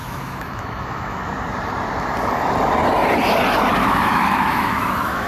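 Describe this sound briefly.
A car driving past.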